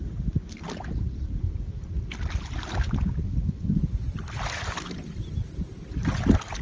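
Legs wading through shallow muddy water, about four sloshing splashes, one for each step, over a low wind rumble on the microphone.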